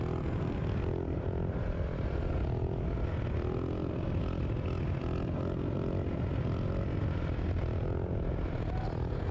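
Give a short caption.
Performance mini bike's small engine running continuously while being ridden, its note rising and falling with the throttle.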